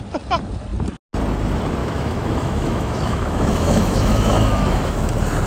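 Steady rushing noise of a bed used as a sled sliding fast over a snow-covered street, with wind buffeting the microphone. It starts suddenly after a brief break about half a second in and runs on evenly.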